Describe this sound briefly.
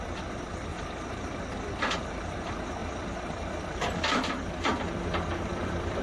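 Heavy diesel truck engine idling steadily as a wrecked hatchback is winched up a tilt-tray tow truck's tray.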